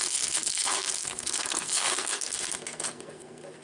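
A 2020 Topps Gallery baseball card pack's plastic wrapper being torn and peeled open, crinkling and crackling for about three seconds.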